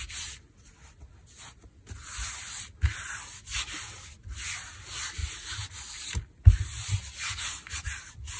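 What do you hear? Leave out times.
Hands rubbing a sheet of paper pressed onto a gel printing plate: a long run of separate dry, hissing strokes that burnish the paper so it lifts the paint off the plate.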